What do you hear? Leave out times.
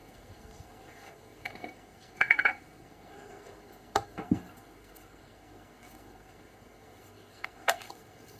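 Bread ingredients being added to a metal bowl of flour.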